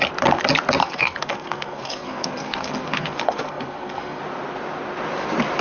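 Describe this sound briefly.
Metal spoon stirring melted chocolate and egg batter in a glass bowl.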